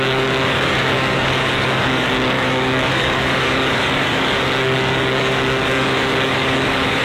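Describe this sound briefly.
Electric motor and propeller of a Tech One Extra 330 foam RC aerobatic plane in flight, heard from a camera on the wing: a loud, steady drone with a rush of wind noise, its pitch shifting a little now and then.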